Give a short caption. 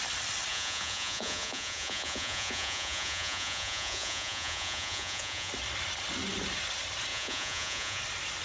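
Stir-fry sizzling steadily in a steel wok, with a wooden spatula clicking and scraping against the pan as it is stirred.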